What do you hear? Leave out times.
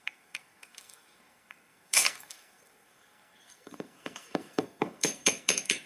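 Antler tool working the edge of a chert flake: a few single sharp clicks as small flakes snap off.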